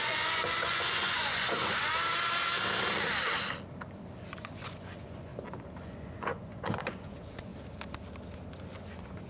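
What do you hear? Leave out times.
Cordless drill with a 7 mm socket backing out two door-panel mounting bolts.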